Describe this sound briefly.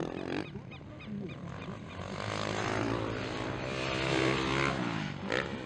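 Motocross dirt bikes racing past, their engines revving up hard and falling off again and again as the riders accelerate, shift and back off over the track.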